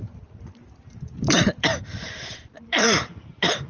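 A man coughing in two bouts: two hard coughs about one and a half seconds in, then two more around three seconds in, with a breath between.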